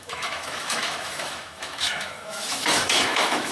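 Scraping and rattling of electrical cables being pulled and worked along an old plaster wall. It is irregular, with a burst of sharp scrapes about two and a half seconds in, the loudest part.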